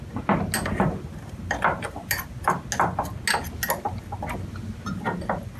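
Metal spoon pressing and tapping against a small glass bowl as it crushes a chicken stock cube: a run of irregular sharp clinks, several a second.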